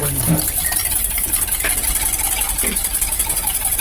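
Wire whisk beating egg in a stainless steel bowl: a rapid, even rhythm of the wires scraping and clicking against the metal.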